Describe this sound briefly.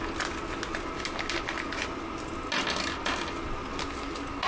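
Small plastic zip-top bag crinkling as it is handled and opened, with small metal ball bearings clicking against each other as they are tipped out.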